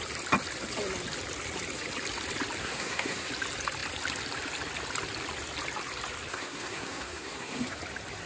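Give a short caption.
Creek water running steadily over stones.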